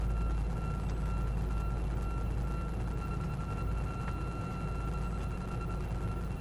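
Steady low rumble of an idling vehicle engine, with a thin, steady high-pitched whine over it.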